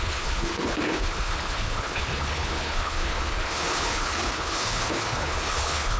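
Saluyot (jute mallow) leaves being stirred and turned in a hot pot with a plastic spatula, over a low sizzle of the sautéed onion, garlic and pork beneath them. Two sharp knocks come about a second in.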